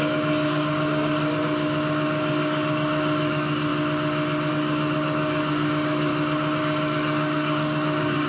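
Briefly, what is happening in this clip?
Caterpillar 330F hydraulic excavator's diesel engine idling steadily at a constant pitch, a low even hum with no revving.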